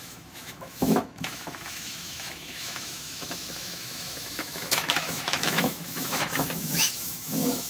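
Clear self-adhesive shelf liner being laid onto paper: its backing sheet crinkling as it is peeled back and the film rubbed flat by hand. Faint, with a sharper crackle about a second in and a few more irregular crinkles later on.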